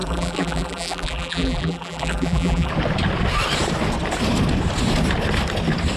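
Wind buffeting the microphone over choppy open water, with a few sharp knocks, the loudest about one and a half seconds in.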